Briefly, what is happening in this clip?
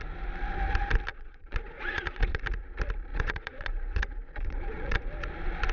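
Traxxas Slash 4x4 RC truck's electric motor and gears whining, rising and falling in pitch with the throttle, over a rough scraping as its cardboard plow pushes snow. The whine drops out briefly several times and picks up again.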